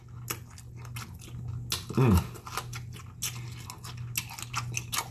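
Close-up chewing and lip smacking of a barbecued bologna sandwich on toasted Texas toast. About two seconds in comes one short "mmm" that falls in pitch. A low steady hum runs underneath.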